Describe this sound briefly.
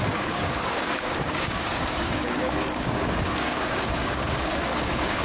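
Wind buffeting the microphone over the steady wash of waves against a fishing boat's hull.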